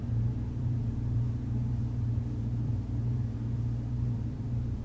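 A steady, unchanging low hum with a hiss over it, like a motor or appliance running.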